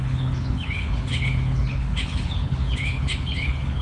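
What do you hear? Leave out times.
Songbirds chirping and calling in a steady chorus.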